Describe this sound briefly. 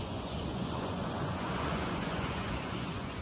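Ocean surf breaking and washing up a sandy beach, with wind rumbling on the microphone.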